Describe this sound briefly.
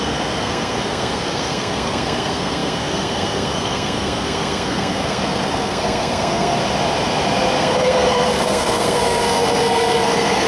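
E7 series Shinkansen train pulling into the platform and braking to a stop.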